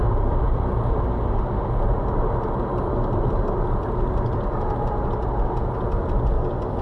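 Steady road noise inside a car cruising on a motorway at about 60 mph: tyre and wind rumble with the engine underneath.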